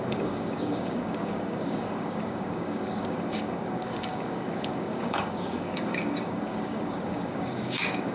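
Small metallic clicks and taps from brass terminals and a pair of pliers being handled over paper, against a steady low background hum. The sharpest click comes near the end.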